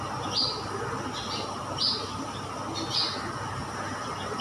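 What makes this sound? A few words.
bird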